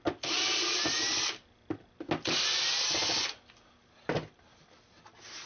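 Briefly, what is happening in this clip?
Ryobi cordless drill/driver backing out the last two screws of a coin hopper's top cover.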